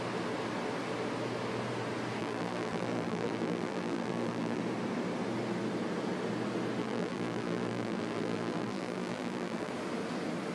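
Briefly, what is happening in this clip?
Steady, fairly loud rumbling noise with a constant low hum underneath, machine-like and without distinct events.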